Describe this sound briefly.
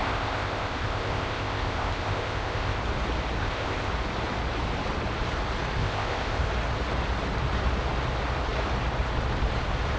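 Wind buffeting the microphone over the rush of water along the hull of a motor cruiser under way, with a low steady hum underneath.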